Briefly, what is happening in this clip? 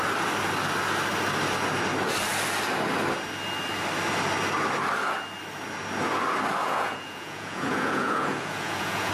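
Henry canister vacuum cleaner running, a steady rush of air over its motor's whine.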